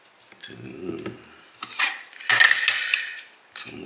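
Sharp metallic clicks and clinks from handling a small brass lock cylinder and circlip pliers while taking the lock apart, loudest a couple of seconds in.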